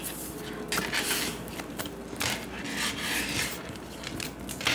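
Tarot cards being handled and shuffled on a table: papery rubbing and swishing, with a few sharp taps of the deck or cards against the tabletop, the loudest near the end.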